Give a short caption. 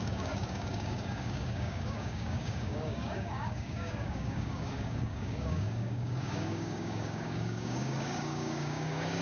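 A mud-bog pickup truck's engine running while the truck sits bogged down in the mud pit.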